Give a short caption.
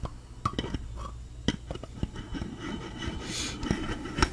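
Fingernails tapping and scratching on a small black container held right up to a condenser microphone: dense, irregular clicks mixed with soft scrapes, as ASMR trigger sounds.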